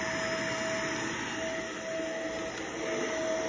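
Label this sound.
vacuum cleaner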